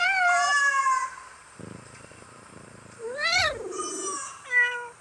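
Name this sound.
cat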